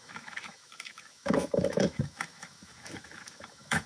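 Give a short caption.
Small clicks and metallic rattles of an old electrical outlet and its copper wires being handled as the hot wire terminal screws are loosened and the outlet is unhooked from the wires.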